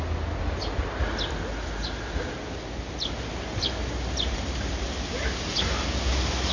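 A small bird calling: short high notes, each falling in pitch, repeated at uneven gaps about once or twice a second, over a faint low rumble.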